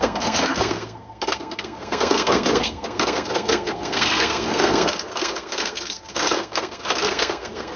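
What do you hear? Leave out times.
Industrial shear shredder's hook-toothed cutter discs crunching through plastic printers: a dense, irregular run of cracking, snapping and clattering plastic.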